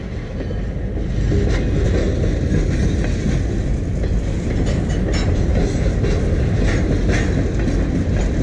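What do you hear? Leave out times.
Freight train of covered hopper cars pushed by a diesel locomotive rolling across a road grade crossing.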